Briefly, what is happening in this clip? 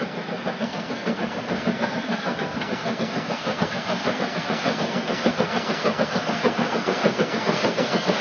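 Great Eastern Railway Class Y14 0-6-0 steam locomotive working a train of vintage wooden carriages at speed, with a fast, even beat of exhaust and the rattle of wheels on the rails. The sound grows a little louder as it approaches.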